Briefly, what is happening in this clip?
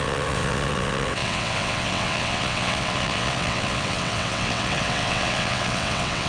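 Small single-cylinder petrol engine of a concrete vibrating screed running steadily, with light scraping and clinking from shovels working the wet concrete mix.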